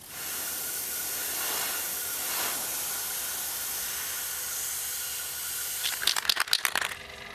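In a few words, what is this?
airbrush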